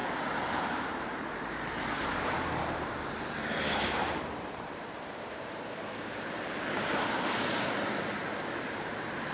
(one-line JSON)
{"title": "london, traffic at river thames", "description": "recorded july 18, 2008.", "latitude": "51.48", "longitude": "-0.15", "altitude": "9", "timezone": "GMT+1"}